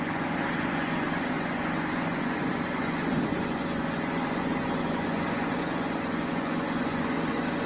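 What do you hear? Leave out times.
Diesel engines of heavy construction machinery running at a steady speed, a continuous low drone.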